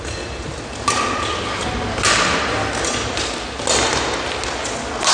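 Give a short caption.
Badminton rally.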